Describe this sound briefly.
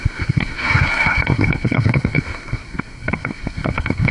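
Mountain bike rattling and clattering over a bumpy dirt trail and gravel, with many irregular knocks from the frame, chain and mounts.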